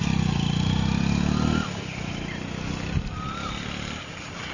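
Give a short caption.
Hero HF Deluxe's single-cylinder four-stroke engine, freshly rebuilt, pulling away and accelerating.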